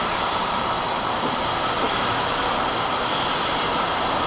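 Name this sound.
outdoor noise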